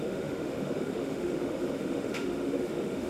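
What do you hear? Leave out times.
Pot of soup, roasted root vegetables in water, boiling on the hob: a steady bubbling.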